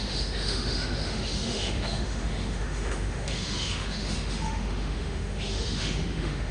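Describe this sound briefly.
Small birds chirping in short calls.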